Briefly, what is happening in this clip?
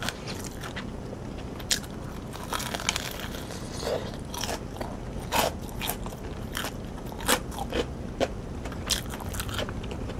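Biting into and chewing crispy deep-fried chicken (BBQ Golden Olive).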